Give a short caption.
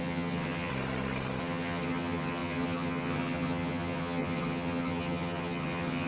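Tractor diesel engine running at a steady speed, pulling a disc harrow through the soil.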